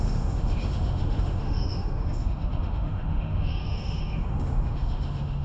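Outdoor ambience: birds chirping in repeated quick trills over a steady low rumble of background noise.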